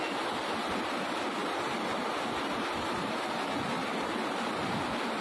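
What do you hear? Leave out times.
Running water rushing in a steady, unbroken wash, like a stream or cascade.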